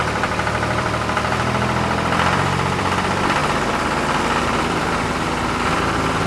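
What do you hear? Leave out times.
Diesel tractor engine running steadily with a fast, even knocking beat.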